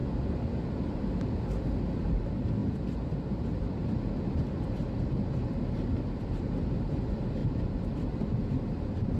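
A car driving, heard from inside the cabin: a steady low rumble of engine and tyre noise on a snow-covered road.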